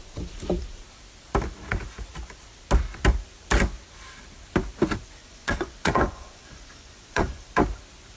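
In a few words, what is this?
knocking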